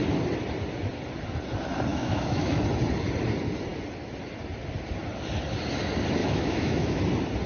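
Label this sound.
ocean waves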